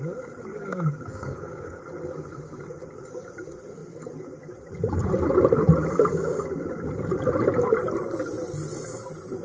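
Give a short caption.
Scuba regulator breathing heard underwater.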